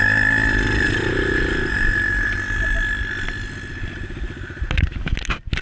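Off-road motorbike engine idling with a steady tone, fading over the first few seconds. A few sharp knocks come about five seconds in.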